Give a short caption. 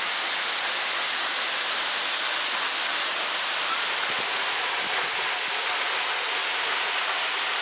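Water of waterfalls and rocky cascades rushing and splashing, a steady full hiss of falling water.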